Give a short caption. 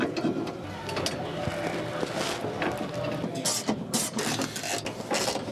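Hand ratchet wrench clicking in quick runs as bolts on a cargo shelf's support bracket are tightened.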